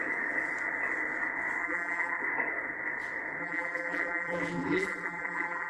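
Icom IC-775DSP transceiver's speaker giving steady narrow, muffled hiss of band noise on 40-metre lower sideband. It drops back to receive with a click at the start. A faint, weak voice comes through the noise about four and a half seconds in.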